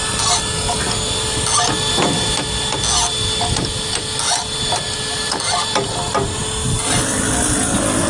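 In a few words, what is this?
hand tools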